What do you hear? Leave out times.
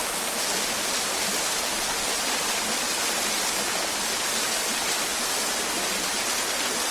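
Small mountain waterfall falling steadily, with the stream trickling below it: an even, unbroken rush of water.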